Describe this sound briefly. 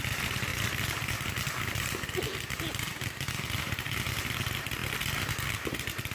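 Fireworks firing at close range from the ground: a continuous barrage of rapid launches and crackling.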